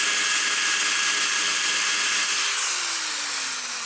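Handheld electric rotary grinder with a bur running in the intake port of a motorcycle cylinder head, grinding carbon and metal. About two-thirds of the way through it is switched off and winds down with a falling whine.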